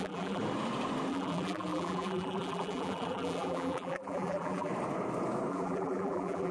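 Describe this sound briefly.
Budd-built R32 subway train running through a tunnel: a loud, steady rumble of wheels on rail.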